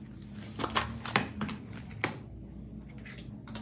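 Small cutters snipping the thin motor wires of a toy drone, heard as a few short, sharp snips and clicks about a second in and again near two seconds in, over a faint low hum.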